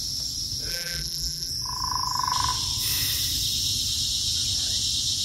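Steady high-pitched insect chorus, typical of crickets, over a low rumble. A short animal call comes about half a second in, and a longer, steady-pitched call of under a second about one and a half seconds in.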